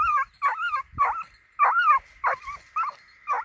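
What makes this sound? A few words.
dog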